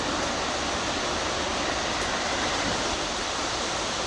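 Steady rain falling during a thunderstorm, an even hiss.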